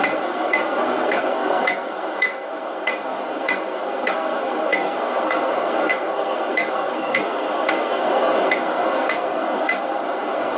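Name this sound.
blacksmith hammer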